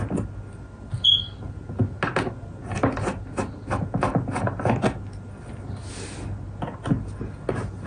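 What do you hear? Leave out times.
Small screwdriver working out the screws of a 3.5-inch hard drive's metal case: a long, irregular run of faint light clicks, scrapes and taps of metal on metal, with the drive and screws knocked against a wooden table.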